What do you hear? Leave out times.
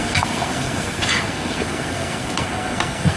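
A metal slotted spoon clinks a few times against the aluminium wok and steel colander as fried onions are lifted out, over a faint steady sizzle of hot mustard oil.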